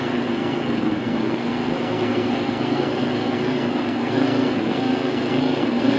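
Countertop blender motor running steadily, pureeing peppers and garlic with water.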